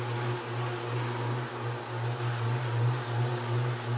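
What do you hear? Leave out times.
Floor machine honing a terrazzo floor, its motor running with a steady low hum over a constant grinding hiss.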